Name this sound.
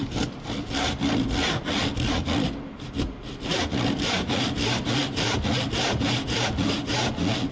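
hand saw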